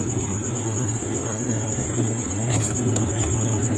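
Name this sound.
traffic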